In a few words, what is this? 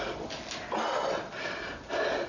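breathing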